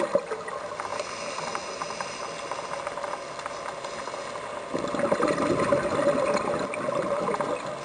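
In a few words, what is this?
scuba bubbles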